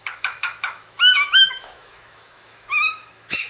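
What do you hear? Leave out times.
Common hill myna giving a series of short, sharp calls.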